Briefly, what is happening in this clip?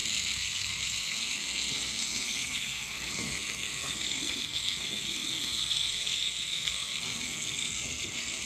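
ESU sound decoder of an N-scale Alco FA diesel model locomotive, heard through its tiny speaker.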